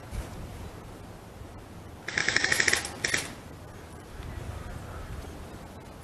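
An airsoft gun firing a short rapid burst of about a dozen shots in under a second, then a couple more shots just after.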